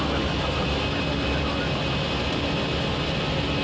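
Airliner engine and airflow noise heard from inside the cockpit during the climb after takeoff: a loud, steady, even noise with a faint constant hum.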